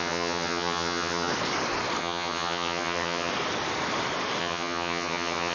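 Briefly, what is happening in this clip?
River water rushing steadily over a rocky rapid, an even, unbroken white-water noise.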